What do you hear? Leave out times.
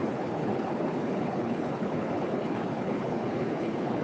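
Steady in-flight cabin noise inside a KC-10A Extender tanker: an even rushing roar of airflow and engines with no single tone standing out.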